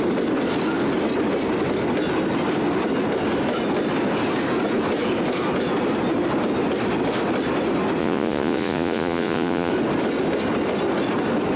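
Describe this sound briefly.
Freight wagons loaded with cylindrical garbage containers rolling past at close range: a steady rumble of steel wheels on rail, with scattered clicks as the wheels cross rail joints.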